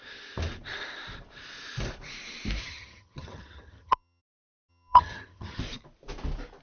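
Footsteps and knocking thumps on wooden floorboards, with rustling from the handheld camera. About four seconds in, a sharp click cuts to a second of dead silence that ends with another click.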